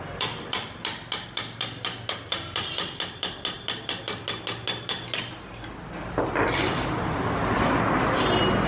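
A string of about twenty light metal taps, about four to five a second and getting slightly quicker, then stopping about five and a half seconds in. They come from tapping a screwdriver to drive the gudgeon pin out of an old Royal Enfield Bullet piston.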